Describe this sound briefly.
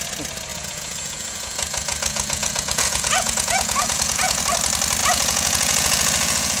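Small tractor's engine running steadily while it plows snow. It fades as the tractor drives away.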